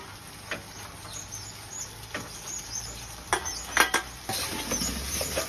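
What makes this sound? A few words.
reverse vending machine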